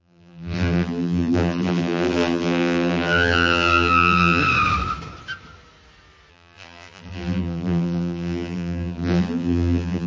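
Car engine revving up and down, with a tyre squeal about three to five seconds in. It dies down briefly around six seconds, then revs again, loud again near the end.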